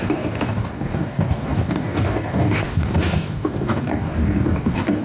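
Plastic trim removal tool prying at a car's fuel filler door housing, with scattered small clicks and taps of plastic on plastic as its retaining clips are worked loose.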